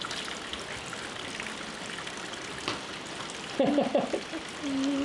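Mineral spring water pouring from a metal spout into a shallow tiled basin, a steady splashing rush as a hand catches the stream. A girl laughs briefly about four seconds in.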